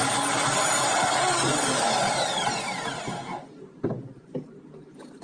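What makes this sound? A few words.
power drill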